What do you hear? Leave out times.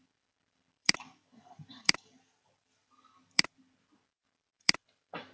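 Computer mouse clicking.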